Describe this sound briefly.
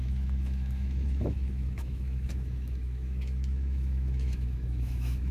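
Steady low motor hum, like an engine idling.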